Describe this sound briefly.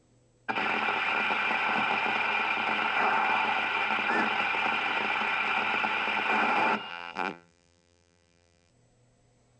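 K-PO DX 5000 CB radio's speaker playing a noisy incoming FM transmission: voices and wavering tones over heavy hiss.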